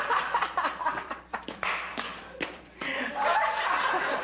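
Audience laughter after a punchline, dipping briefly and swelling again about three seconds in.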